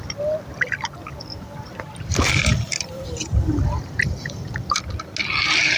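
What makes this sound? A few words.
fishing reel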